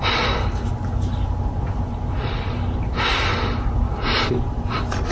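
A man's breathing: three soft audible breaths out through the nose or mouth, like sighs or a stifled laugh, with a faint steady room hum underneath.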